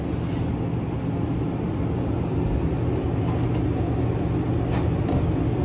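Steady hum of an RV rooftop air conditioner running, with a couple of light knocks about five seconds in.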